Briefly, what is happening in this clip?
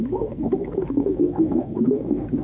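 Muffled underwater ambience picked up by a submerged camera: continuous, irregular low-pitched bubbling and gurgling of water, with nothing high-pitched.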